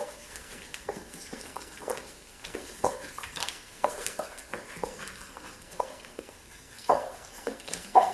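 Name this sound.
puppies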